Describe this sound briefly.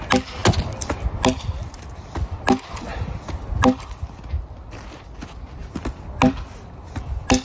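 Axe chopping into a log lying on the ground, bucking it through: about eight sharp blows at an uneven pace.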